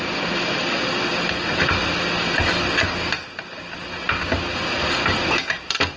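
Small metal clicks and taps of pliers working on a chainsaw's chassis and carburetor mounting. Under them is a steady hiss that stops about three and a half seconds in.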